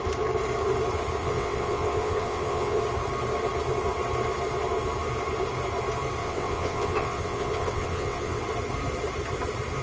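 Electric mixer running steadily, beating cream cheese cheesecake batter while eggs are added one at a time. A single light tap comes about three-quarters of the way through.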